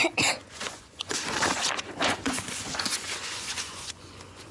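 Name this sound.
handling noise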